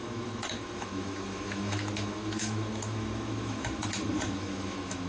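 A handful of light plastic clicks and taps as 14500 lithium cells are pressed and wiggled in a two-bay battery charger, trying to make contact against its weak springs. A low steady hum runs underneath.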